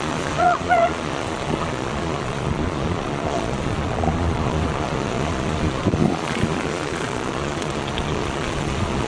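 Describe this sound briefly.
Steady surf and wind noise over a northern elephant seal colony.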